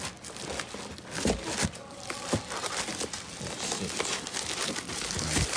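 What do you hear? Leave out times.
Tissue paper crinkling and rustling as hands handle a sneaker in its shoe box and pull the tissue stuffing from inside it.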